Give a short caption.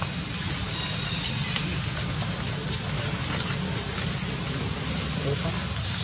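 Steady high-pitched drone of insects over a low, steady rumble, with a few faint short chirps.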